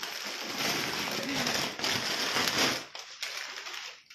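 Rustling and crinkling of a mekhela sador's cloth being handled: a dense stretch for about three seconds, then a few shorter rustles.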